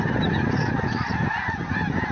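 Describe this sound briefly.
A large flock of snow geese in flight, many birds honking at once in a dense, unbroken chorus.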